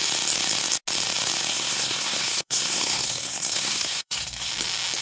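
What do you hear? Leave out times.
High-voltage arc from a voltage multiplier driven by a ZVS driver through a current-limiting resistor, jumping the gap between a drill-bit electrode and a probe.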